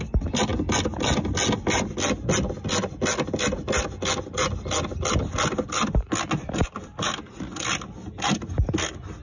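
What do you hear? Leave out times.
Ratcheting screwdriver clicking in quick runs as Phillips-head screws are driven into a metal bracket.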